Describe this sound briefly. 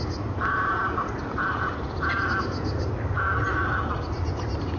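Greylag geese honking in repeated series, with black-headed gulls, rooks and great tits calling among them.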